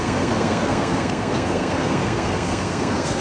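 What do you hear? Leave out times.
Steady roar of distant airliner jet engines, a Boeing 737 rolling on the runway, over airport background noise.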